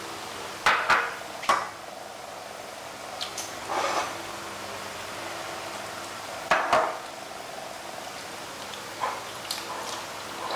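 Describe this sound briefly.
Tableware clinking during a meal: chopsticks and spoons knocking against ceramic bowls and a metal pan, a dozen or so scattered sharp clinks.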